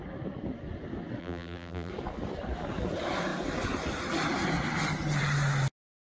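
Beechcraft King Air 300's twin PT6A turboprop engines and propellers as it lands and rolls past on the runway: a rushing engine-and-prop noise that grows louder and brighter as it nears, with a steady low hum joining near the end. The sound cuts off suddenly about six seconds in.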